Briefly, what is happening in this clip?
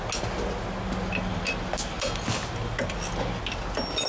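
Irregular sharp metallic clicks of a ratchet wrench and tools working the bolts of a minivan's new front wheel hub assembly.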